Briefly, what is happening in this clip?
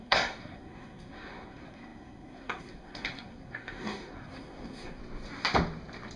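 Scattered knocks of a stainless steel pot against a wooden soap mold while thick soap batter is poured.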